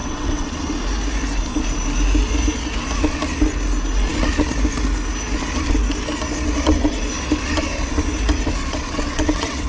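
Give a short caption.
Traxxas TRX-4 RC crawler driving slowly over gravel: the steady hum of its electric motor and gearbox, with scattered clicks and crunches of stones under the wheels.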